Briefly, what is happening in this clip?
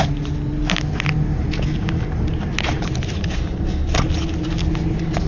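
Bombardier Flexity Outlook tram standing stationary, its onboard equipment humming steadily with a few low tones that come and go. Scattered short clicks and taps sound over it.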